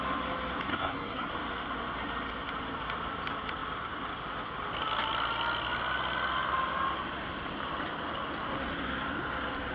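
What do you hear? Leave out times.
Green John Deere tractor's engine running steadily as it drives along, with a steady hum under a wash of wind and road noise.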